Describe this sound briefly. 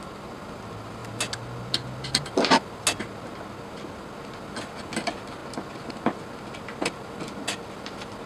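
Scattered light clicks and taps of a screwdriver and small metal parts being handled on an opened stand mixer while its tilt lever assembly is screwed back in place.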